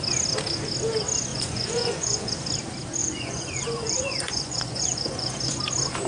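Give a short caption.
Insects chirping in rapid, high-pitched pulse trains that repeat over and over, with a few faint short chirps on top.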